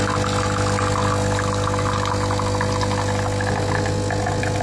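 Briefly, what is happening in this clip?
Espresso machine pump humming steadily while espresso streams into a glass.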